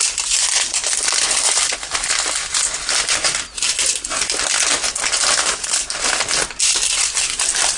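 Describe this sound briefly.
Clear plastic zip bags crinkling in the hands as small baggies of diamond-painting drills are pushed into a larger plastic bag, with quick irregular crackles throughout.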